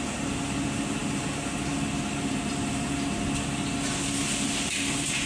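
Steady machine hum, with a few brief noises about four to five seconds in.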